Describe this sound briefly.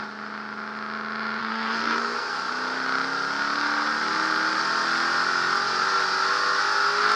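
Ford Galaxie 427 V8 race engine heard from inside the cabin under racing load.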